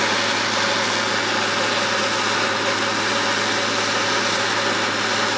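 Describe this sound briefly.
Handheld propane torch burning with a steady hiss as its flame heats the neck of a glass bottle.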